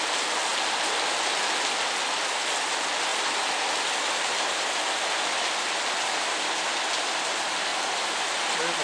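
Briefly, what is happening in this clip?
Heavy rain coming down steadily on a porch roof and the yard around it, an even hiss that holds at the same level throughout.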